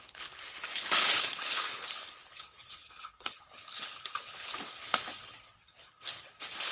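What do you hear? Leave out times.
Dry, dead palm fronds crunching and rustling underfoot as someone scrambles through brush.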